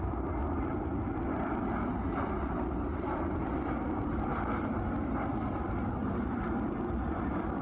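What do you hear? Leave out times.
Jet engines of a widebody airliner at takeoff thrust: a loud, steady rushing noise with a deep low end.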